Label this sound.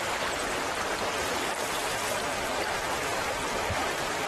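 river rapids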